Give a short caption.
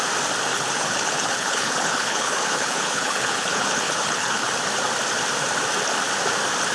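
Rocky stream flowing fast over and around boulders: a steady, unbroken rush and splash of water.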